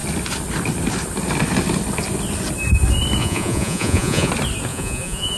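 Hard-shell wheeled suitcase pulled along a concrete path, its small wheels rattling and clattering over the rough surface, with one loud thump about halfway through.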